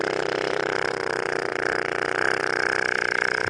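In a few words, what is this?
motorcycle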